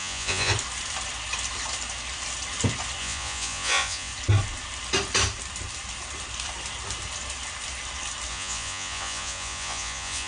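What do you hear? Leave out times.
Beef steaks and vegetables sizzling on a grill pan, a steady hiss.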